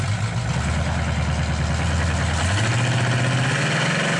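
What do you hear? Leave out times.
Chevy small-block V8 with an automatic transmission, revving hard under heavy load as the truck drags a weighted pulling sled.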